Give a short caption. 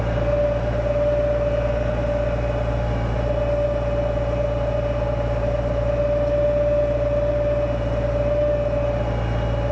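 Tümosan 8280 tractor engine running steadily under load while pulling a four-furrow reversible plough through the soil, with a steady whine over the low engine note.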